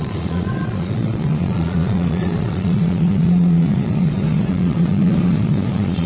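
Steady low engine hum of a motor vehicle, growing a little louder from about three seconds in.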